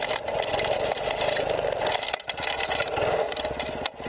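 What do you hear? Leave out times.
Go-kart's small engine running steadily as the kart drives over grass, heard close up from a camera mounted on the kart.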